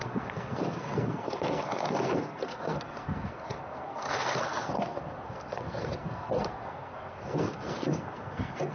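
Boxes and household items being loaded into a pickup truck's bed: irregular knocks and thumps of cardboard and objects set down and shifted, with rustling.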